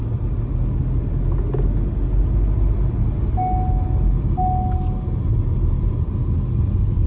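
Steady low rumble of a car's engine and tyres on the road, heard from inside the cabin while driving. Two short faint beeps sound about a second apart near the middle.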